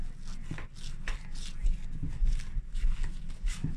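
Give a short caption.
Gloved hands kneading dough on a plastic cutting board: the disposable plastic gloves crinkle and rustle, and the dough gives repeated dull thumps as it is pressed and pushed against the board.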